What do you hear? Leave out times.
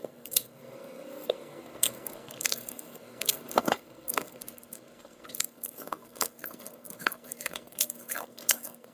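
A hard chunk of dry white clay being bitten and chewed: a long run of sharp, irregular crunches with chewing in between.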